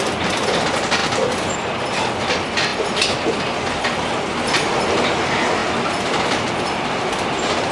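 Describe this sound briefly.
Interior noise of an old Ikarus city bus under way: steady engine and road noise, with the body and fittings clicking and rattling all through.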